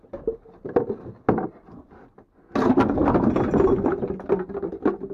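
The lid of a small round tooth-powder container being twisted off by hand in knitted work gloves: a few sharp clicks and scrapes, then a dense grinding scrape for about three seconds as the lid turns and comes free.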